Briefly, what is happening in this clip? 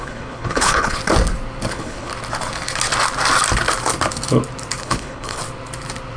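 Foil trading-card pack wrappers (Topps Chrome) crinkling and tearing open as packs are handled, in irregular rustles and crackles.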